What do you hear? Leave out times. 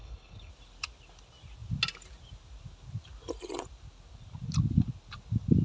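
A person eating soup: a few short wet slurps and lip smacks from a spoon, with chewing.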